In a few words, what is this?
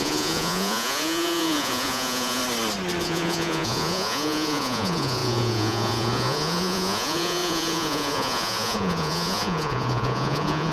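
ATV engine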